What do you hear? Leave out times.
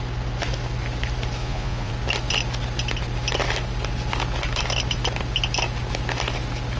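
A 3x3x3 Rubik's Cube being turned by hand, its plastic layers clicking and clacking in irregular runs of quick turns with short pauses between. A steady low hum runs underneath.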